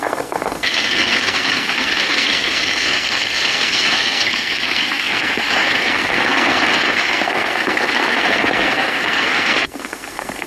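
Galloping horse team and stagecoach: a dense, steady clatter of hoofbeats and rattling wheels that starts abruptly about a second in and cuts off just before the end.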